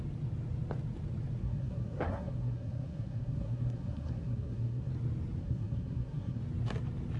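Steady low rumble, with three short soft knocks about one, two and seven seconds in, the one near two seconds the loudest, as a cat rolls around and paws at a felt catnip toy on artificial turf.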